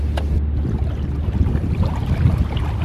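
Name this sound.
mortar and pestle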